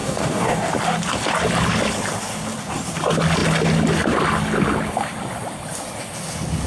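Rustling and crackling of tall dry grass and brush as German Shepherd dogs and a person on foot push through it, with louder crackles about three to four seconds in. A low steady hum comes and goes underneath.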